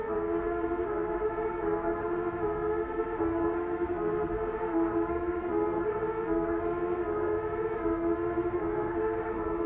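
A sustained, siren-like drone of two low notes held together with a stack of higher tones above them, steady in level with only slight shifts in pitch. It starts abruptly and plays as the intro of a hip-hop track.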